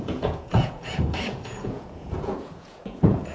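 Hands handling small metal cam-lock pins and a cordless drill on a melamine chipboard panel: light knocks and rustling, with a sharper knock about half a second in and another near the end.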